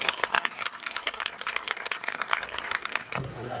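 Audience applauding with a round of distinct hand claps that stops about three and a half seconds in.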